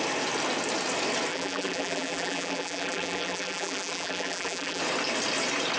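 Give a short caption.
Kitchen tap running cold water into a plastic microwave pasta cooker full of elbow macaroni.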